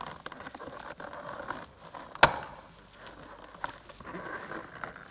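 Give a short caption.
Plastic door-trim piece being prised up with a plastic trim tool: scraping and creaking plastic with small clicks.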